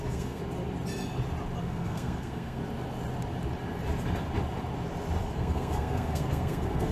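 Saarbahn tram-train running along a street, heard from inside the car: a steady low rumble of wheels on rail and drive, with a few light clicks.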